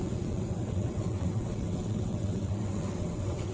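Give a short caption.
Steady rushing noise of compressed air blowing powdered dry fuel out of a copper line, where it burns in a large open flame.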